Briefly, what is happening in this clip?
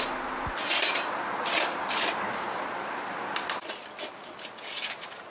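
Thin metal plates of a small flat-pack fire stand clinking and scraping against each other and the metal tray as the stand is taken apart.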